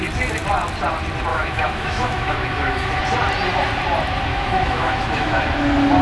Silverstone Circuit, Towcester, UK - british motorcycle grand prix 2021 ... moto two ...
moto two free practice three ... copse corner ... dpa 4060s to Zoom H5 ...
England, United Kingdom, 28 August 2021, ~11:00